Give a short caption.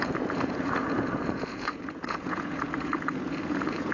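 Mountain bike rolling fast down a dirt trail: a steady rush of tyre and wind noise.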